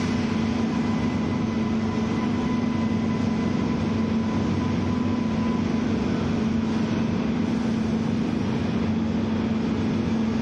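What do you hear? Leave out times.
Shell-making machinery of an investment-casting line running steadily: robotic manipulators dipping wax clusters, and the slurry tank. The result is a loud, constant hum with faint high whines that come and go.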